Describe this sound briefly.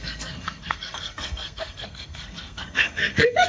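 People laughing in quick, repeated bursts of giggling.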